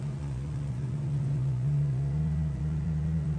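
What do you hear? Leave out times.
Vehicle engine running under way, its pitch falling and rising again and again as the throttle changes.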